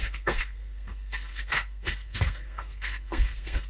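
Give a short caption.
Irregular light knocks and rustles of kitchen items being handled.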